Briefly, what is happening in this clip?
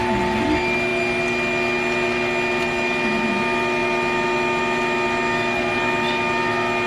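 Omega Cold Press 365 slow masticating juicer running as lemons, carrots and apples are pushed through its auger: a steady motor hum, wavering slightly in pitch now and then, with a few faint clicks.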